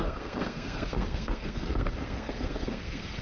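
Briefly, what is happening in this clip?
Mountain bike rolling along a dirt trail: wind on the action-camera microphone mixed with tyre noise and rattling from the bike.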